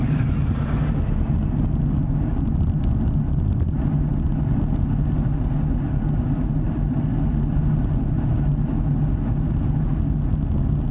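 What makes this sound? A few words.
bicycle tyres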